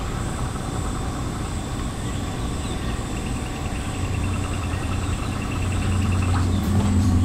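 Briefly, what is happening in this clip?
Outdoor insect chorus.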